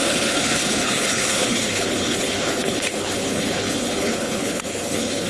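Radio-controlled model helicopter's small glow-fuel engine and rotor running steadily as it hovers low; the engine note drops slightly about two seconds in. Three sharp clicks, two close together about three seconds in and one near five seconds.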